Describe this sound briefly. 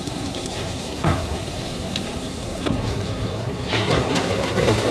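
Diced boiled potatoes sizzling and crackling in olive oil and butter in a frying pan over a gas flame.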